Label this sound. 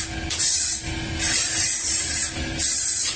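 scraping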